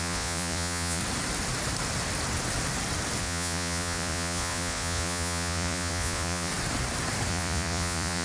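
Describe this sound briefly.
Heavy rain falling steadily on leaves, mulch and the ground, an even unbroken wash of sound.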